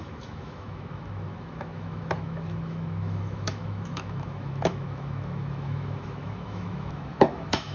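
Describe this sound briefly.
A plastic food container being handled and its lid pressed on: a few sharp clicks and taps.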